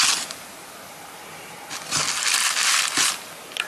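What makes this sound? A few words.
tissue paper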